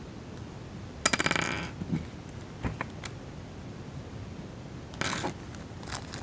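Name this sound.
metal parts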